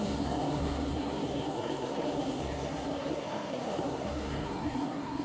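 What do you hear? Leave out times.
Crane running steadily while hoisting a load, a constant engine drone with a steady whine over it.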